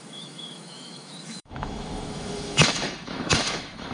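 Three shotgun shots in quick succession, about three-quarters of a second apart, after faint high chirping in the first second and a half.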